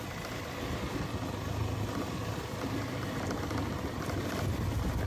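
Motorcycle engine running as the bike rides slowly along a wet, muddy dirt road, the tyres on the wet surface under it; the engine grows louder near the end.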